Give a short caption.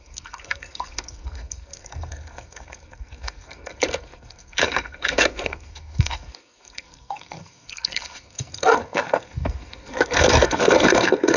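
Water sloshing and dripping as a toy die-cast car is dipped and swished under water in a tub, with scattered small knocks.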